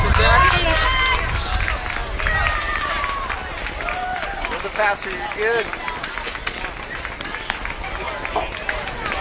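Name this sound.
voices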